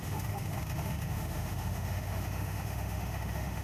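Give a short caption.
Douglas A-1 Skyraider's Wright R-3350 Duplex-Cyclone 18-cylinder radial engine running steadily, a low rumble, shortly after a cold start.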